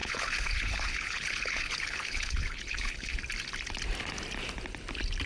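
Water pouring and trickling from a tipped plastic bucket into a river, as small live fish are let out, with small splashes and ticks throughout.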